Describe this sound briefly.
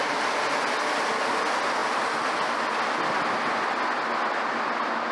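Rubber-tyred Montreal metro trains in a station. First an Azur train pulls out with a rising whine over its running noise. After an abrupt break, another train runs into the station.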